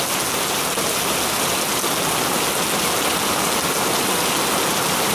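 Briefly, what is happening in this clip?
Steady rainfall.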